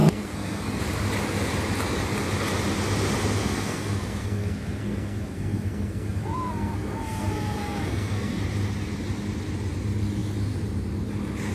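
Small waves breaking and washing up a sandy beach, a steady surf with wind on the microphone.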